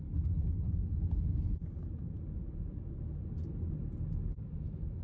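Steady low rumble of a car being driven, heard from inside the cabin: road and engine noise, a little louder for a stretch near the start.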